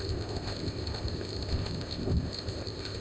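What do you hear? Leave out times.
Bicycle in motion: steady wind and tyre noise with light rattling of the bike.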